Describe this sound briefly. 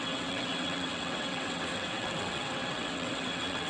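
Cooper short-log overhead sawmill running, its large circular saw blades spinning with a steady mechanical hum and whine.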